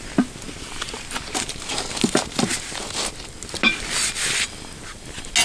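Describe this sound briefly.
Cast iron spider skillet and its Dutch oven lid knocking and clanking as the pot is set down in the campfire ashes.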